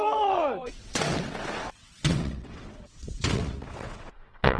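A man's excited yell, then a big plastic bag of paint bursting on impact, a heavy thud and splatter heard four times about a second apart.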